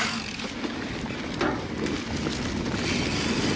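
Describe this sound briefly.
Mountain bike riding fast down dirt singletrack: a steady rush of tyres on dirt and wind on the camera microphone, with a couple of sharp knocks as the bike hits bumps.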